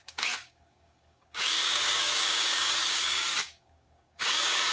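Cordless drill boring a small starter hole into cast iron, the first step of step drilling, in two steady runs of about two seconds each with a short pause between. A few sharp clicks come just before the first run.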